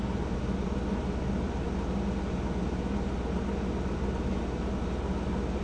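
Steady low hum and hiss of background room noise picked up by the microphone, with no distinct event.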